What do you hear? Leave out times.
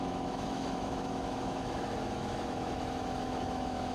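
Traffic and a vehicle's engine running, heard from inside a car moving through slow town traffic.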